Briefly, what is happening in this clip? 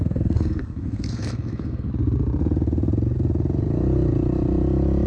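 Dirt bike engine running steadily on a bush trail ride, the throttle closing briefly a few times.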